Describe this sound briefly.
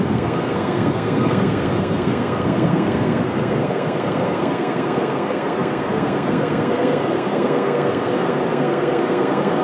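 Class 390 Pendolino electric multiple unit pulling away and running past at close range: a steady rolling rumble of wheels on rail that grows slowly louder as it gathers speed.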